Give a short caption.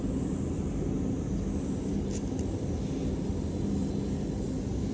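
Steady low rumble with a constant hum, like a distant engine.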